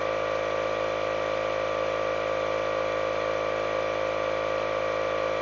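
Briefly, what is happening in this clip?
Milwaukee M12 cordless compact inflator's compressor running steadily as it pumps up a low tyre.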